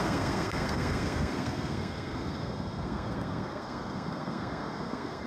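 Steady outdoor rushing noise of wind and distant surf, easing slightly after a couple of seconds, with two short clicks within the first second.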